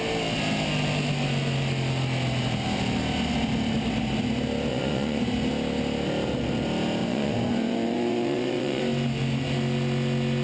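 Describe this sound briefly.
De Tomaso Pantera race car's V8 engine under hard load, heard from inside the cockpit.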